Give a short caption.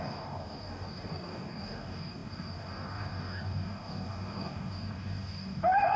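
Crickets chirping in a steady, high, finely pulsing trill.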